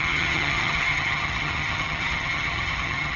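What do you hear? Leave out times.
Engine of the vehicle carrying the camera, running while it drives down the street, under a steady rush of wind and road noise.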